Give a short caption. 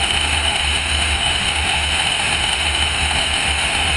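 Light single-engine airplane in cruise flight: the steady drone of its piston engine under loud, even wind rush on a camera mounted outside the aircraft.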